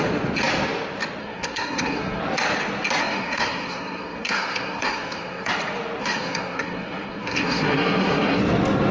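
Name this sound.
bearing driver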